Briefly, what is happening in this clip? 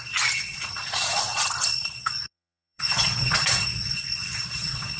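Steady high-pitched insect drone of several pitches.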